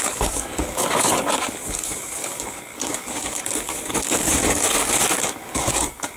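Clear plastic bag holding a plastic model-kit sprue crinkling irregularly as it is handled, with a few sharp clicks.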